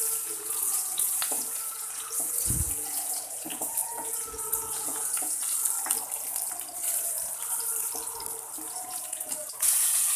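Sliced onions frying in hot sunflower oil in an aluminium pot: a steady sizzling hiss, with light scrapes and clicks from a wooden spatula stirring them as they brown.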